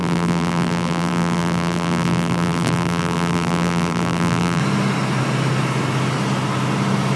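Piston engine and propeller of a single-engine light airplane droning steadily in flight, heard from inside the cabin.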